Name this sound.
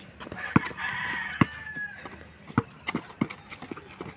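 basketball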